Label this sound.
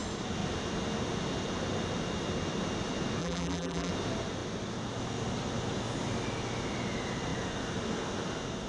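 train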